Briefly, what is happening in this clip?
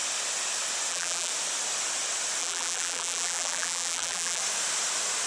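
Steady rushing of a waterfall and its mountain stream, an even, unbroken wash of water noise.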